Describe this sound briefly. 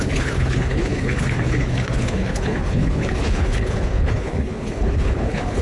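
Outdoor street ambience in a paved town square.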